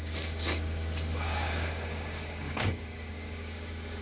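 Hyundai Santa Fe Classic's V6 idling steadily just after a cold start in −32 °C frost. A car door shuts with a single sharp thud about three seconds in.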